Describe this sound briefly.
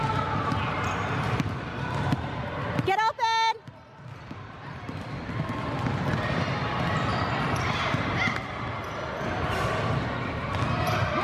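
Basketball dribbled and bouncing on a hardwood gym floor during a youth game, with many short knocks over a hall full of voices.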